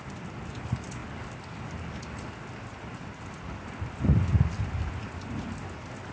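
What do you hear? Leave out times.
Steady rain falling in a thunderstorm, an even hiss throughout.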